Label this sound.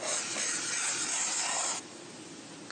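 marker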